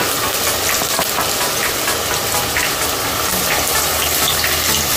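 Tempura-battered vegetables deep-frying in hot vegetable oil, the oil sizzling steadily with many small crackles.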